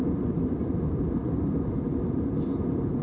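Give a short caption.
Steady cabin noise of an Airbus A320 airliner in cruise: a loud, even rumble of engines and airflow heard inside the cabin.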